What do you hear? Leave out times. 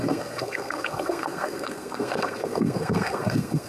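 Water splashing and lapping irregularly against a sailing canoe's hull as it moves through choppy water, with wind buffeting the microphone.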